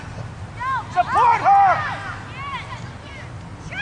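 High-pitched young voices shouting and calling across an open playing field, with a burst of calls loudest about one and a half seconds in, then quieter. A short knock sounds just before the loudest calls.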